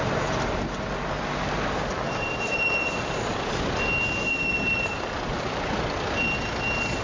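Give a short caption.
A convoy of diesel fire engines rolling past slowly with engines running.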